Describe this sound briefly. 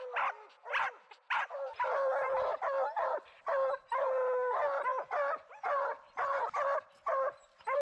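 A pack of bear hounds barking and bawling at a treed bear, the sign that they have it up a tree.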